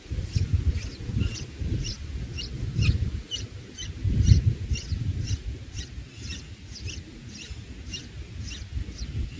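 Red-whiskered bulbul nestlings begging with a steady series of short, thin, high chirps, about two a second, while gaping to be fed at the nest. A low rumbling noise runs underneath.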